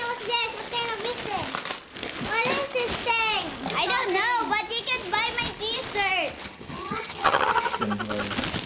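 Excited children's voices chattering and exclaiming over one another, high-pitched and lively.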